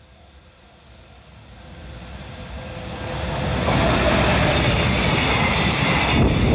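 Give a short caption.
A level-crossing alarm dings faintly.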